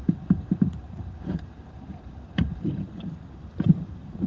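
Wilesco D16 toy steam engine being turned over by hand while held up by a hydraulic lock: a quick run of about five short knocks in the first second, then single knocks every second or so.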